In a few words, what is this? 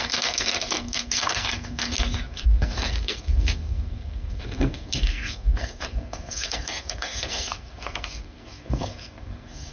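plastic wrapper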